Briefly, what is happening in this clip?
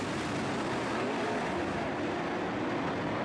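A pack of dirt-track modified race cars' V8 engines at racing speed, pitches rising and falling as the drivers work the throttle through the turn.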